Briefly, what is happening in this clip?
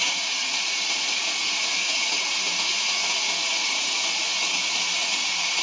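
Sawmill machinery running: a steady, hissing machine noise that changes character abruptly a few times.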